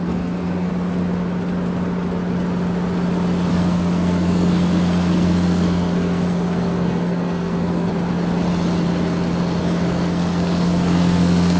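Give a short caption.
Steady engine drone from radio-controlled scale construction models, a Liebherr crawler loader and a dump truck, working together as the loader fills the truck.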